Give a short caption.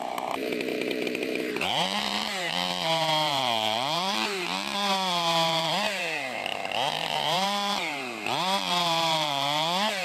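Unlimited-class racing chainsaws at full throttle cutting through a timber cant. The engine pitch sags and climbs back over and over as the chain bites into the wood and clears the cut. The sound changes abruptly a few times as one saw's run gives way to another's.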